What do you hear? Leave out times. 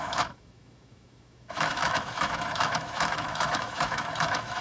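Pounce cat toy's small motor and plastic gear drive whirring in spurts as it swings its wand between the domes.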